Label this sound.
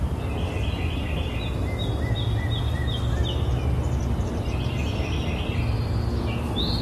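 songbird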